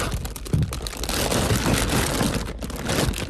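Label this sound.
plastic bag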